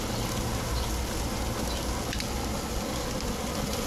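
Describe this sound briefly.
Meat and fat sizzling on a grill, an even hiss over a steady low hum.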